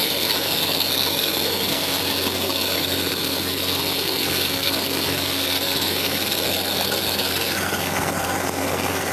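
Water-well drilling rig's engine running steadily under the rushing hiss of water gushing out of the borehole. The high hiss thins out about eight seconds in.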